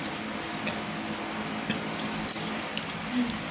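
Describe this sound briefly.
Fingers mixing rice and chicken curry on a steel plate, with soft squishing and a few faint metallic clicks against the plate, three of them clearer than the rest.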